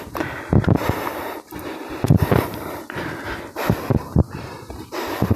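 A person breathing hard while climbing a steep slope, out of breath: irregular heavy breaths close to the microphone.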